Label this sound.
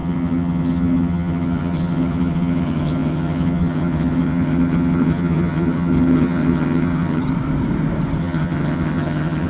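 freight train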